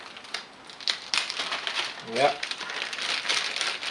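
Thin clear plastic parts bag crinkling as it is handled and opened, quieter at first and turning into a dense crackle from about a second in.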